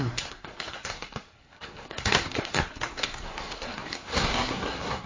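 Plastic parts bag crinkling and rustling as it is handled and opened, with hard resin model-kit parts clicking against each other inside, in a run of irregular clicks with two louder rustling spells.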